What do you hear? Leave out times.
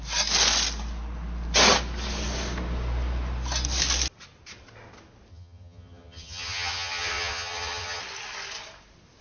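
Shovel scooping gravel and tipping it into a metal wheelbarrow tub.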